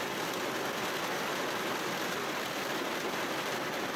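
Rain falling steadily on a car's window glass, heard from inside the car: an even patter with a few sharper single drop ticks.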